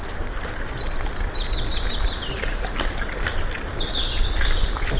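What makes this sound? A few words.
songbird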